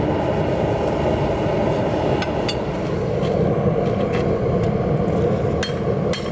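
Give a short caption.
A hand hammer strikes a red-hot railroad spike held on a steel anvil.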